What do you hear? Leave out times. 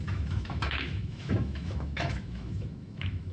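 Snooker hall room sound: a steady low hum with about six short knocks and clicks scattered through it.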